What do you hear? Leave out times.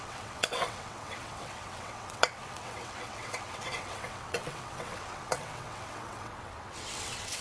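A spatula scraping and knocking against a non-stick wok as food stir-fries in oil with a light sizzle, over a steady low hum.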